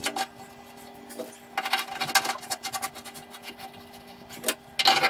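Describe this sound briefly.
Hand tool rasping and scraping on a metal pipe fitting.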